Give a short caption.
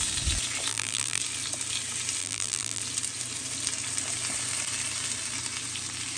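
Sliced sausage, mushrooms, peppers and broccoli sizzling steadily in a hot cast iron skillet, with a few light clicks as the food is stirred.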